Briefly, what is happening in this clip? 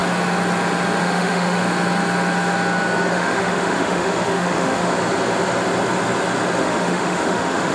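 Oil burner of a 1966 Cleaver Brooks boiler running steadily and loudly: a constant rushing noise from its blower and flame, with a low hum beneath.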